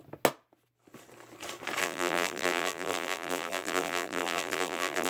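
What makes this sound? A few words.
paper slips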